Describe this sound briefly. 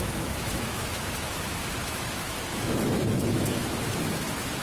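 Steady rain falling, with thunder.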